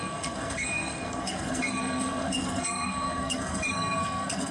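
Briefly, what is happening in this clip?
Union Pacific SD70M diesel locomotive running light, its engine running under a bell that rings in an even rhythm.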